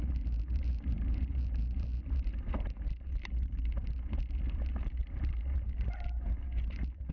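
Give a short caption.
Heavy, steady low rumble of wind buffeting and jolting on an action camera riding on a cyclocross bike over grass and dirt, with scattered small rattles and knocks from the rough ground.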